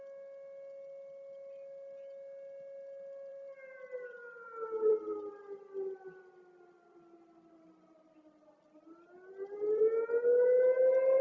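Fire station siren sounding the fire alarm: a steady tone that slowly falls in pitch from about three and a half seconds in, then rises back and grows louder near the end. A few brief irregular lower sounds come through midway.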